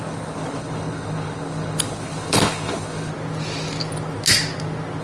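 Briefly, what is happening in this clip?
A few sharp clicks and snaps of small hand tools being picked up and handled on a tabletop while thread ends are finished off.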